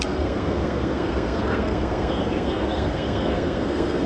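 Steady rush of river water at an outflow, with a few short high chirps in the middle.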